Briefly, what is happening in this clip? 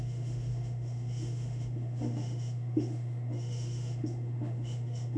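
Marker pen writing on a board in faint, short strokes.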